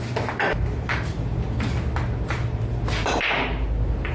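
Pool balls clicking: a handful of sharp, separate knocks of balls striking one another, the loudest a little past three seconds in, over a steady low hum.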